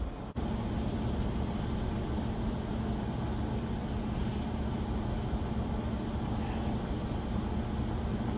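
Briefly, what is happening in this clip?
2019 Ram 1500's 5.7-litre HEMI V8 with a Mopar cat-back exhaust, heard from inside the cab at highway speed: a steady exhaust drone over road noise.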